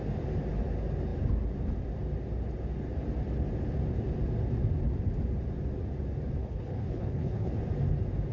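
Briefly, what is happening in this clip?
Steady low rumble of a car driving along a city street: road and engine noise from the moving car.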